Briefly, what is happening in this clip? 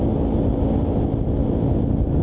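Dirt bike engine running steadily while riding, with wind rumbling on the helmet-mounted microphone.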